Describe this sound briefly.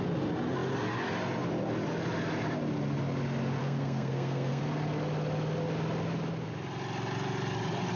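Mud-bog vehicle engines revving in deep mud and water.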